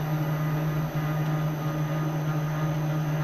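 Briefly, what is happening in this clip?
Small metal lathe started up and running with its four-jaw chuck spinning, taking a light spring pass on a cut thread.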